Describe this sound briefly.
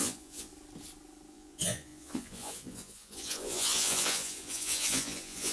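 Plastic shrink-wrap being slit with a knife and pulled off a cardboard box: a few sharp taps and knocks against the box.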